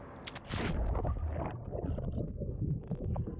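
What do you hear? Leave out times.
River water gurgling and sloshing close against the microphone in uneven surges, as in a current.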